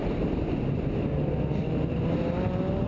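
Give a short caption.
Onboard sound of a car at speed on a race track.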